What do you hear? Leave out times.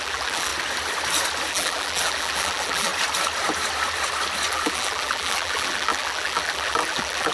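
Shallow forest stream running steadily. Over it comes a run of sharp knocks from a machete cutting wood.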